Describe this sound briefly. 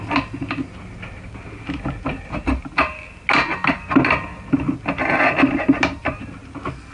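Metal clicks and scraping of a wrench turning a screw extractor to back a broken coupler's threaded stub out of an air compressor manifold, with several sharp clicks.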